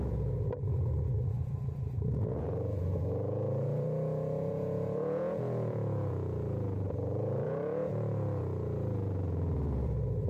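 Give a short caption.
Subaru Impreza WRX (GDA) turbocharged flat-four exhaust through a BLITZ NUR-SPEC R muffler, heard at the tailpipe.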